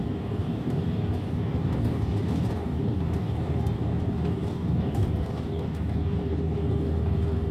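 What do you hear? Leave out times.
Mercedes-Benz Sprinter minibus driving at a steady highway speed, heard from inside the passenger cabin: a steady engine hum mixed with tyre and road noise.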